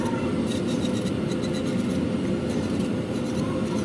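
Avaliko electric nail drill running with a diamond callus bit, grinding callus at the side of a fingernail: a steady motor whine under an uneven scratchy rasp.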